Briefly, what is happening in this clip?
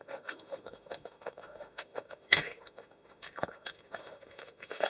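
Close-miked chewing and crunching of crispy fried chicken and pork.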